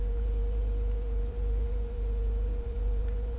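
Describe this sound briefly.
Steady electrical hum from the recording setup: one constant mid-pitched tone over a low hum, with a few faint low bumps.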